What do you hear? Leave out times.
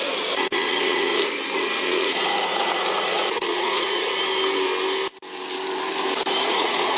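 Wild Badger cordless battery snow blower running under load, its electric motor and auger giving a steady whine as it throws snow.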